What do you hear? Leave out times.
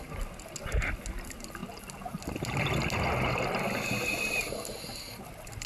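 Scuba regulator exhaust bubbles recorded underwater.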